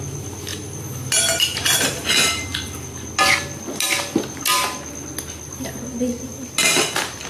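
A metal spoon or ladle striking and scraping a steel wok during stir-frying. There are about seven uneven clanks, each with a short metallic ring, mostly in the middle and one more near the end.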